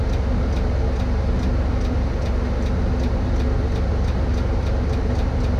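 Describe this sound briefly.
Mobile crane's diesel engine running steadily, a loud, even drone with no change in pitch.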